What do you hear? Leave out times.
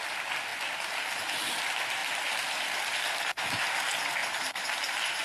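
A large audience applauding steadily without a break, a sustained ovation of appreciation.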